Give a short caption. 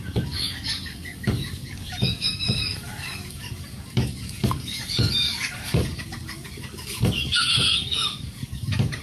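Serama bantam hens clucking: a steady string of short, low clucks at an irregular pace, with a few higher, longer calls breaking in now and then.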